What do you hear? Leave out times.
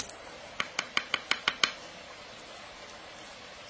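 Table knife scraping and clicking against crusty bread while spreading sauce on a split loaf.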